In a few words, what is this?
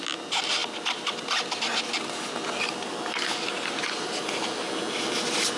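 drive parts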